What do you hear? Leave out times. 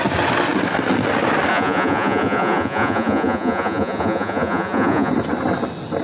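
Loud, close-miked crunching and chewing of food: roasted rat meat and chayote greens.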